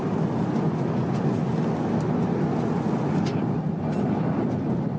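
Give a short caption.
Steady cabin noise of an Airbus A350-900 in flight: an even, low rush of air and engines. A few faint light clicks from meal-tray items being handled.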